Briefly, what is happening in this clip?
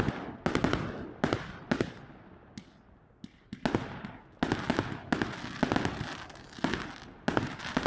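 Aerial fireworks display: shells bursting in rapid volleys of sharp bangs and crackle.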